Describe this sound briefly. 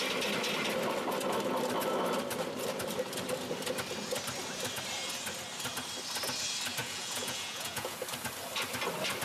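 Steam roller's engine running as it drives slowly, a rapid, steady mechanical clatter from its motion, with two spells of hissing.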